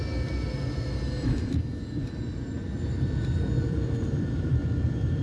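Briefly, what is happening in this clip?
Cabin noise of a Bombardier Learjet 75's rear-mounted Honeywell TFE731 turbofans on final approach: a steady rush with whining tones that slowly rise and fall in pitch.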